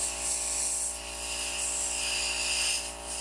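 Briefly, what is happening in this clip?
Dual-action airbrush spraying paint: a loud, steady hiss of air over a steady motor hum.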